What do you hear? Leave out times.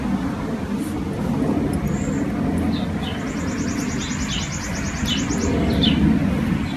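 Backyard ambience: small birds giving short high chirps, with a few brief high buzzy trills, over a low steady rumble.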